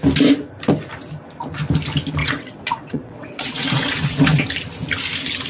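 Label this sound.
kitchen tap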